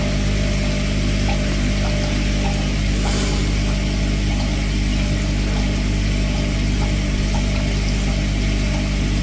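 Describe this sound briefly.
Steady machine hum made of several fixed low tones over a hiss.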